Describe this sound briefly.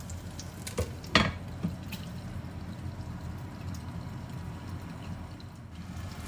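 Okonomiyaki batter and pork belly slices sizzling in oil in a nonstick frying pan.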